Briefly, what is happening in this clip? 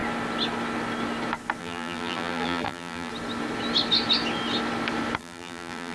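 House finches chirping: short high chirps scattered through.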